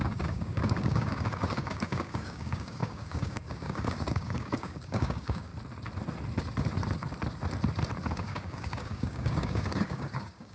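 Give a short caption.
Nukeproof Mega full-suspension mountain bike descending a wet, rough trail.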